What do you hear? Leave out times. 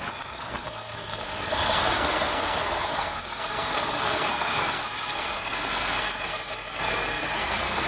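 City transit buses moving through an intersection: steady engine and road noise from a bus turning and pulling past.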